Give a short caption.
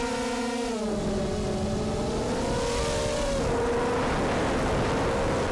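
Brushless motors and propellers of a 250-size FPV racing quadcopter (DYS BE1806 2300 kV motors on 4S) whining loudly, the pitch dropping and rising with the throttle as it banks. Gusts of wind rush sweep across the onboard microphone a few times.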